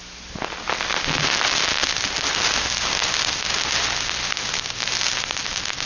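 Vinyl 45 rpm single playing its lead-in groove under the stylus: surface hiss with dense crackle and sharp pops, which start about half a second in.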